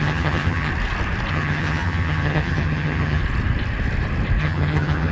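Wind rushing over the microphone of a camera held low on a road bike being ridden, a steady low rumble with a fainter hiss above it.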